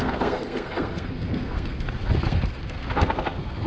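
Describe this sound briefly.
Vitus Sommet CRX mountain bike descending a rough dirt trail, heard from an action camera riding on the bike or rider: wind buffeting the microphone and tyres rumbling over dirt, with frequent clattering knocks from the bike over bumps.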